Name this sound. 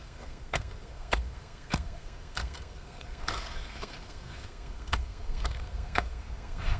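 digging tool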